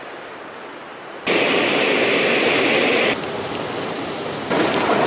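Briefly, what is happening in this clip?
Steady rushing outdoor noise with no distinct source, jumping abruptly louder or softer several times as the shots change.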